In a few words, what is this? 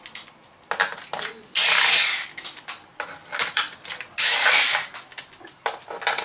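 electric screwdriver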